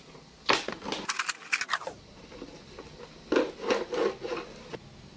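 A knife cutting through a thin plastic drink bottle, in two bunches of short sharp strokes, about half a second in and again about three and a half seconds in.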